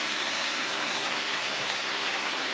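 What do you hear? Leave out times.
Uracher Wasserfall in full spate: a loud, steady rush of falling water, swollen by unusually high flow.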